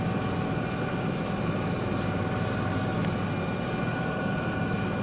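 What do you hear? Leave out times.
Miele W1 front-loading washing machine running steadily mid-programme: an even motor hum with a few thin, steady whine tones over a wash of noise.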